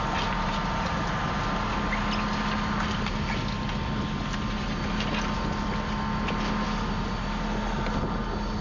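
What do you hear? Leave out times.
Fishing boat's engine running steadily with a constant hum, wind on the microphone and a few light knocks from gear being handled on deck.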